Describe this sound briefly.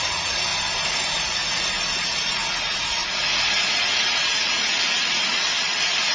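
A sawmill saw running and cutting keruing timber into boards, a steady loud whirring hiss.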